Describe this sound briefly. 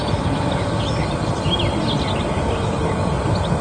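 Outdoor songbird ambience: many short, high chirps and calls from small birds over a steady low background noise.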